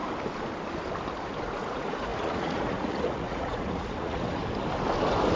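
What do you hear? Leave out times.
Sea water washing and lapping around shoreline rocks.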